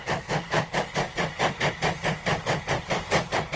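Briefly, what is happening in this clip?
LSWR T9 4-4-0 steam locomotive No. 30120 working hard.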